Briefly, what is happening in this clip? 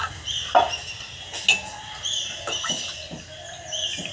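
Water trickling in a thin stream from a steel tumbler into a glass tumbler.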